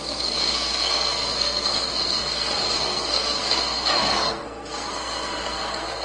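Wood lathe running while a hand-held turning tool cuts into a spinning wooden knob blank, giving a continuous rasping, scraping cut over the lathe's low hum and steady high whine. The cut eases for a moment about four and a half seconds in.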